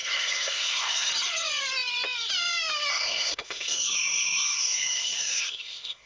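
High-pitched voices holding long wailing notes that slide slowly downward, made to wobble by vibrating furry toy animals pressed against the mouth. The notes break off briefly about three seconds in, start again, then fade near the end.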